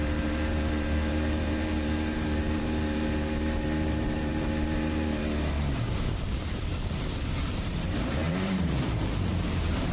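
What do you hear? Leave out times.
River launch's engine running under way.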